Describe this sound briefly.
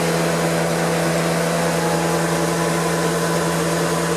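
Prochem Performer 405 truck-mount carpet cleaning unit running steadily: its Nissan A15 engine drives the Sutorbilt blower, pulling about 15 inches of vacuum, and the Cat pump, holding about 500 psi.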